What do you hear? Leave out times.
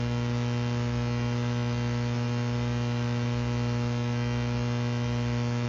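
Steady electrical mains hum in the recording, a low buzz with a stack of even overtones that does not change.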